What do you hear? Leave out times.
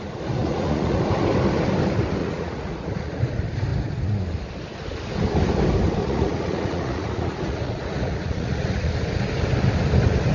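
Sea waves breaking and washing up a beach.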